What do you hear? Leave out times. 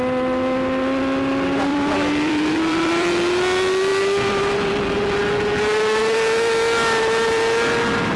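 BMW S1000RR inline-four engine at racing speed under throttle.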